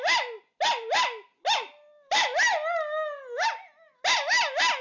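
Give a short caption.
A Coton de Tulear barking and howling: runs of quick high barks mixed with drawn-out yowls that slide down in pitch.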